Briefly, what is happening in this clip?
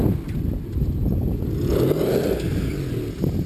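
Toyota pickup's engine revving up and down in bursts of throttle as the truck crawls over ruts and rocks.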